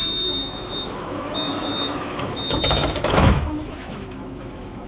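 Tram door-closing warning: a high steady beep sounding three times, each shorter than the last, then the sliding doors shutting with a loud thump about three and a half seconds in.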